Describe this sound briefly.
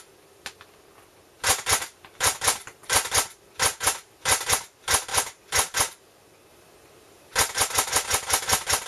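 ICS M1 Garand electric airsoft gun (AEG) firing.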